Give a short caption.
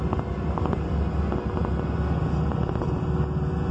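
Wheel loader's diesel engine running steadily under load, heard from the operator's cab, with frequent small clanks and rattles from the machine as it travels over the dirt with its bucket lowered to level the road.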